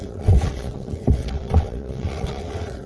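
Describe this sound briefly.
A hand kneading and mixing a sticky flour-and-buttermilk dough in a ceramic bowl: faint squishing, with a few dull thumps as the dough is pressed down.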